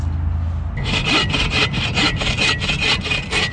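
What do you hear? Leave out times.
Hand bow saw cutting through a dry driftwood log.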